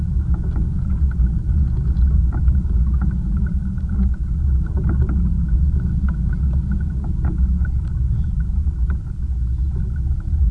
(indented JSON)
{
  "title": "EO Chanion Rethimnou, Crete, sea debris",
  "date": "2019-04-29 16:15:00",
  "description": "contact microphone on a pile of sea debris",
  "latitude": "35.35",
  "longitude": "24.36",
  "altitude": "3",
  "timezone": "Europe/Athens"
}